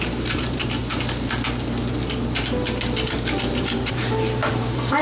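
Stainless steel pepper mill being twisted to grind black pepper: a run of quick, irregular clicks.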